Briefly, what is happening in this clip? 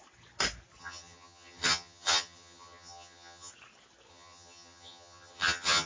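Metal spoon knocking against the side of a stainless steel pan while stirring a thick coconut-milk stew. There are about seven sharp clinks at uneven intervals.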